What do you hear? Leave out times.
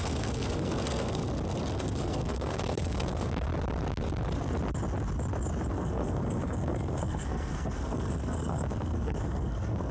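Loud rushing wind and road noise on a phone microphone carried along the road by a moving vehicle.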